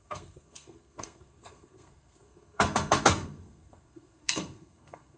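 Wooden spoon stirring cabbage in a saucepan with light clicks. About two and a half seconds in, the spoon is knocked against the pot in a quick run of four or five loud knocks, and there is one more knock about a second and a half later.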